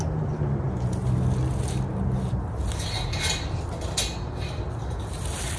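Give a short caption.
Scattered metallic clinks and rattles as a steel garden stake is knocked and worked against a chain-link fence, over a steady low rumble.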